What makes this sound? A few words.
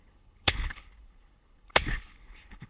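shotgun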